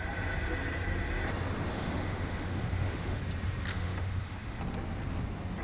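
Steady low rumble of a ship's machinery under wind buffeting the microphone, with sea water rushing and splashing at the stern.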